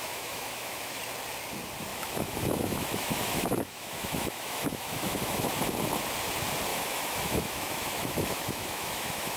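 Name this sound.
wind noise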